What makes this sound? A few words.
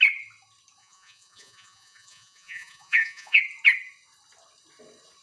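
bulbul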